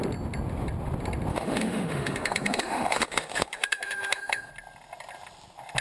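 Wind rushing over the keel-mounted camera of a hang glider in low flight, then a crash into dry grass and brush about three seconds in: a quick clatter of knocks and rustling as the glider hits. After that the wind noise is gone and only scattered clicks remain.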